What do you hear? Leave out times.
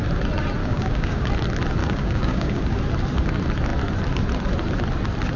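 Rainy city street ambience: a steady low rumble of traffic with indistinct voices and many small ticks, like raindrops.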